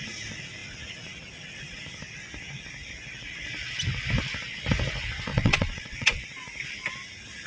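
Inside a car moving on rain-wet roads: a steady hiss, with a handful of sharp clicks and low knocks from the cabin around the middle.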